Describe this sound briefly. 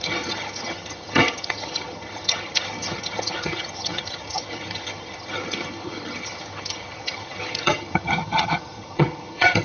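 Glass muller worked over pigment paste on a glass slab: a faint gritty scraping with scattered small clicks.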